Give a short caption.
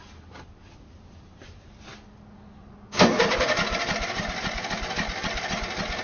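Briggs & Stratton small engine spun over by its electric starter in three bursts.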